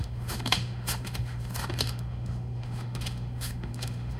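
Panini Chronicles soccer trading cards being flipped through one by one in the hands, the card stock giving light clicks and sliding sounds, mostly in the first half, over a low steady hum.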